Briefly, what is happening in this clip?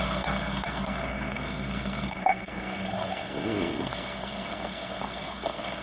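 Hot oil sizzling hard in a steel kadai as a chopped green mixture drops onto the cumin and whole garlic.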